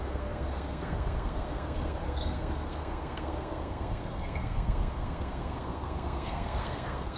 ул. Трудовая, дом, г, Костянтинівка, Донецька область, Украина - Пение синиц во время снега
Синицы, шелест крыльев голубей и порывы ветра. Звуки людей, машин и шагов по снегу